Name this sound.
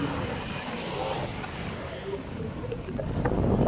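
outboard motor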